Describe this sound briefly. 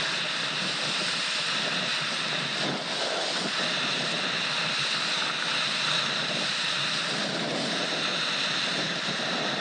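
Steady rush of wind and water spray on an action camera skimming fast across choppy water with a kiteboard.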